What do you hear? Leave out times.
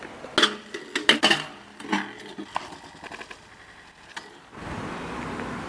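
A freestyle scooter and its rider crashing at a stair set.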